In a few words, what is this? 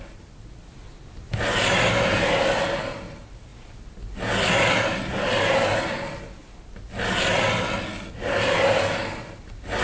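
rasping noise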